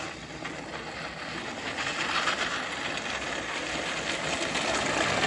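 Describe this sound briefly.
Electric go-kart, converted with a 3000 W BLDC motor kit, driving across loose gravel.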